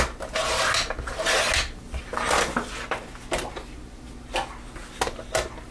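Sliding paper trimmer cutting cardstock: the blade head is drawn along its rail with a rasping cut of about a second. Sharp clicks and knocks from the trimmer rail and paper are spread through the rest.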